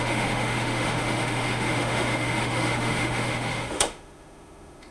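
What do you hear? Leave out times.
Logan metal lathe running with a boring bar cutting a register inside a spinning spindle adapter.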